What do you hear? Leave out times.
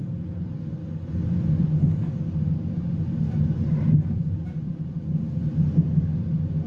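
Talgo passenger train rolling along, heard from inside the carriage: a steady low rumble with faint, irregular knocks from the running gear.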